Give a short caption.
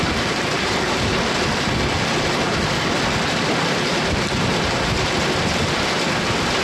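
Hail and heavy rain pelting wet pavement: a dense, steady hiss and patter.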